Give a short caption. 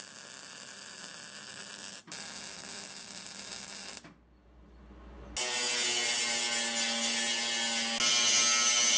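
Sheet-metal work in several short cuts.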